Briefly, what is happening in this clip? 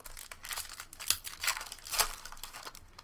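Foil trading-card pack wrapper being torn open and crinkled by hand.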